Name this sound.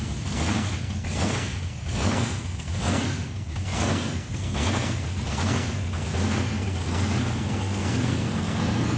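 car engine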